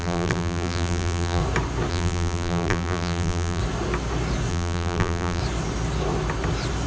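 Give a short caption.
A 52100 steel knife blade being stroked across a wet fine-grit Shapton Pro waterstone carrying only a thin slurry: a soft, continuous scraping with small irregular ticks, over a steady low hum.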